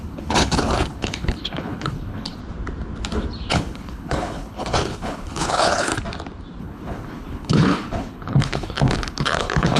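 Scissors cutting through a stiff plastic clamshell blister pack in irregular snips, with plastic crackling as the pack is pulled open; the loudest crackles and clicks come in the second half.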